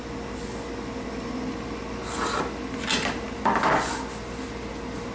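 A plastic pattern-making ruler being slid and repositioned over paper on a drafting table. A soft scrape comes about two and a half seconds in, then two sharp taps about three and four seconds in.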